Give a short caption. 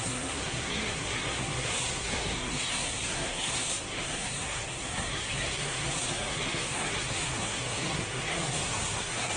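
Freight train rolling steadily past at close range, the wagons' wheels running on the rails.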